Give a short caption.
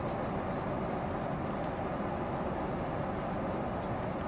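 Steady cabin noise inside a Boeing 777-300ER airliner: an even rush of air and engine sound that does not change. A few faint clicks sound over it.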